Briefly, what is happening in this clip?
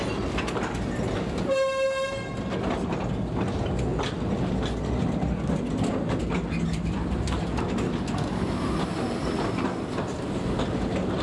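Narrow-gauge railway carriage running along the track, a steady rumble with frequent clicks from the wheels over the rails.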